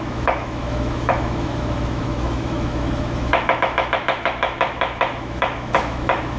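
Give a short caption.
Chef's knife chopping vegetables on a cutting board.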